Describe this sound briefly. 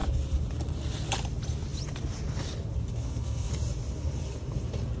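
Scattered clicks and knocks of wet things being hung up to dry inside a small van, over a steady low rumble.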